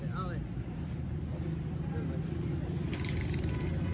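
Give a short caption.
Road traffic.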